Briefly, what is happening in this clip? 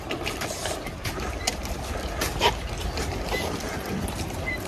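Footsteps on stone paving, irregular clicks over a steady outdoor background noise.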